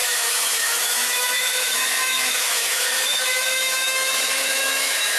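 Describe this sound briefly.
Corded handheld power carving tools, angle-grinder-type, cutting into log wood. The motor whine keeps dipping and recovering in pitch as the cutters bite and ease off, over a steady hiss of cutting.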